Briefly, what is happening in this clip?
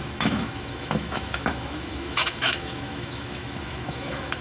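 Small metal parts and tools being handled while a sewing-machine clutch motor is cleaned: scattered clicks and clinks.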